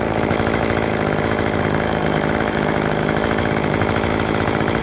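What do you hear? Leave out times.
Echo CS-2511TES top-handle chainsaw's two-stroke engine held at full throttle while its high-speed mixture needle is set to the chart's 12,200–13,100 rpm range.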